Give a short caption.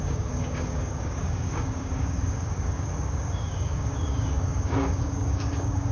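Steady high-pitched chirring of insects.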